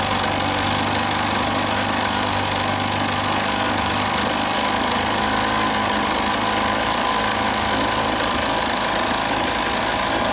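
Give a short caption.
Evinrude Mate 2 HP outboard motor running in a test bucket of water. It settles at a low idle.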